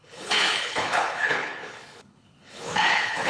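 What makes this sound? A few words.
bang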